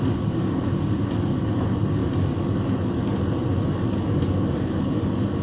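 Hotpoint heat pump tumble dryer running with a duvet tumbling in the drum: a steady low hum and rumble with a thin high whine over it, and a light tick about once a second.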